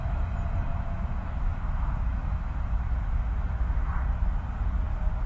Moorlinse, Berlin Buch - near the pond, ambience
10:19 Moorlinse, Berlin Buch
Deutschland, 23 December